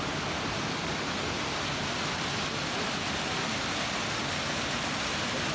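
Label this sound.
waterfall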